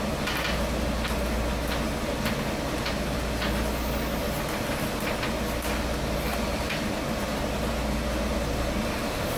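Scattered light clicks and scrapes of a coaxial cable connector being handled and screwed together, over a steady low hum.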